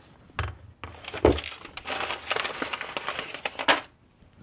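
A painted metal micrometer frame is handled and knocked against the bench twice, then about three seconds of crackling rustle with many small clicks follows, ending in a sharp click.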